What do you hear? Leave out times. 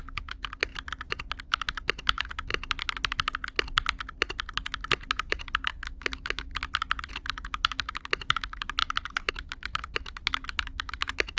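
Fast, continuous typing on a Rexus Daxa M61 mechanical keyboard in an aluminium case, built with lubed KTT Rose switches and cherry-profile keycaps for a clunky sound.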